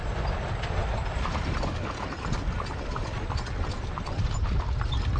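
Hooves of a two-mule wagon team clip-clopping at a walk on a paved road, irregular overlapping steps, over a steady low rumble.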